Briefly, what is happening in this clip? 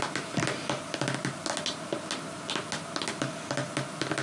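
Long acrylic fingernails tapping and scratching on a glossy vinyl cosmetic bag and its handle: a quick, irregular run of light clicks and scratches.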